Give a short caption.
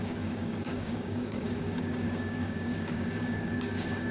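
Metal spatulas tapping and scraping on a frozen steel ice cream plate as the ice cream is chopped and spread thin: scattered sharp clicks.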